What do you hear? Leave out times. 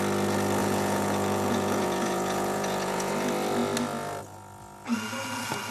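Krups XP7240 bean-to-cup espresso machine brewing a coffee.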